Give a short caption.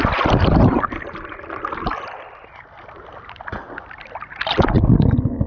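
Water splashing and sloshing as a person swims in a river, with the action camera held at the waterline.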